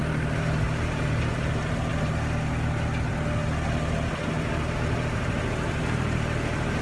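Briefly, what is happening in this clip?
Farm tractor engine running steadily as the tractor drives along, heard from on board close to the engine.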